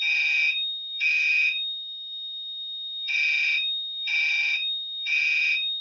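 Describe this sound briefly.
Gentex Commander 3 fire alarm horn sounding in code 3.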